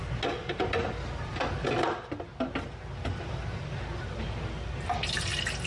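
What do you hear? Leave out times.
Plastic clicks and knocks as a water filter cartridge is handled and fitted in a Breville espresso machine's water tank.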